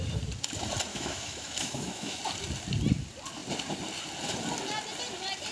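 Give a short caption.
Children jumping one after another into a swimming pool.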